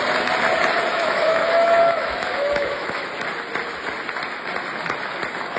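Audience applauding, a dense clatter of clapping hands that peaks about two seconds in and then eases a little. One long held call from the crowd sounds over it in the first three seconds.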